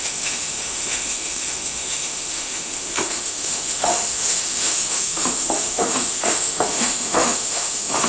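Sliced ivy gourd with shallots and curry leaves frying in oil in a non-stick pan, with a steady sizzle. From about two and a half seconds in, a wooden spatula stirs and scrapes against the pan about three times a second.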